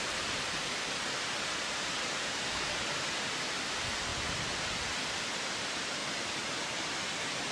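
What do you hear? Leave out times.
Wallaman Falls plunging into its pool: a steady, unbroken rush of falling water.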